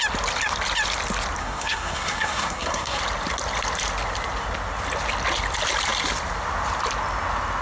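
Geese honking repeatedly, about three short calls a second, dying out about two seconds in; after that, faint splashing of dogs wading in shallow water.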